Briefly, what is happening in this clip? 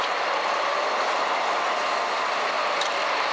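High-pressure spray wand blasting a rough pool plaster surface: a steady, unbroken rushing noise.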